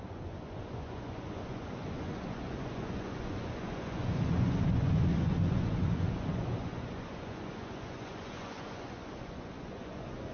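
Sea surf: waves breaking and washing ashore, a steady rush that swells loudest about four and a half seconds in and eases off after seven.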